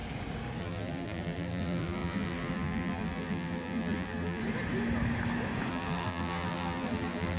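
Steady city street traffic noise: vehicle engines and tyres on a wet road, with a low engine hum holding steady through most of it.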